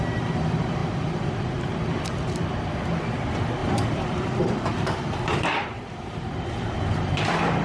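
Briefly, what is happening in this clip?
Street-food cart sounds over a steady low hum of street noise: a few scattered knocks and clinks of a knife and utensils on the chopping board and pots.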